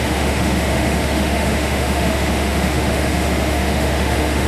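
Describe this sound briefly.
Large band sawmill running steadily as its blade saws through a big teak log: a constant low hum with a few steady tones above it, unchanging throughout.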